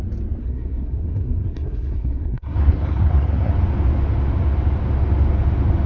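Road noise of a moving camper van: a steady low rumble. It drops out abruptly about two and a half seconds in, then comes back louder and with more hiss.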